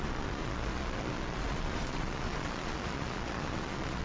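Off-road 4x4 vehicle on the move, a steady low rumble under a constant rushing hiss.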